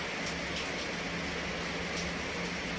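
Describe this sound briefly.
Heavy rain falling on a tent's fabric roof: a loud, dense, steady hiss with faint scattered drop ticks.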